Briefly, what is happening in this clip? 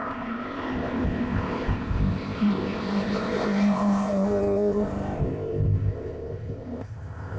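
Rally cars passing one after another through a tight hairpin: each engine revs hard, falling and rising through gear changes as the car brakes, turns and accelerates away. The sound swells and dips as each car comes and goes, with some tyre noise.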